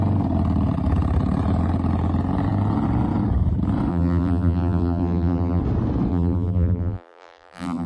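Motorcycle engine running loud and steady under way. It cuts off suddenly about seven seconds in, and a brief burst of sound follows about a second later.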